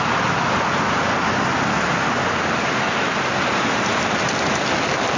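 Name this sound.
rushing noise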